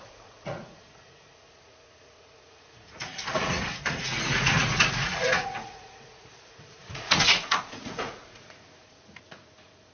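The collapsible scissor gate of a home elevator slides open with a long metal rattle and a short squeak. A clatter of knocks follows as the swing landing door is unlatched and pushed open.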